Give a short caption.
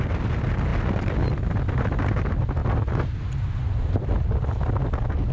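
Wind blowing hard across the microphone in a steady low rumble, with water rushing and splashing along the hull of a Tornado catamaran sailing fast.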